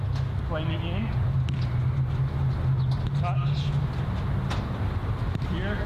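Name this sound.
engine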